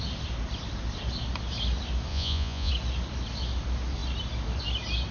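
Small birds chirping, short high notes repeated throughout, over a steady low rumble; near the end a single faint low note rises and falls.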